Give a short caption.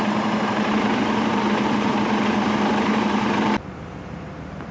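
Sisu timber truck's diesel engine idling steadily, with a constant low hum.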